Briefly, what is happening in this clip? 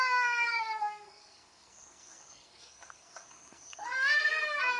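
Two cats in a fight standoff yowling at each other.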